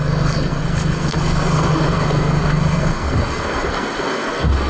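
A baitcasting reel casting: a faint falling whir as line pays off the spool, then a sharp click about a second in as the reel is engaged for the retrieve. Underneath, wind and lapping water and a steady low hum from the bow-mounted electric trolling motor, which stops about three seconds in.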